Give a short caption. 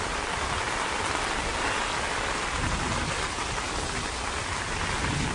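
Choppy sea waves washing and breaking against a rocky shore, under steady rain. Gusts of wind rumble on the microphone now and then.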